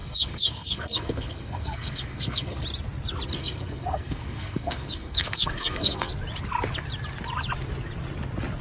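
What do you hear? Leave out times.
Ducklings peeping.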